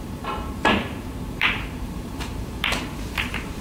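Snooker balls clicking: the cue strikes the cue ball, which runs up into the pack of reds, and the balls knock together. A handful of sharp, separate clicks, the loudest about one and a half seconds in, then a few smaller ones.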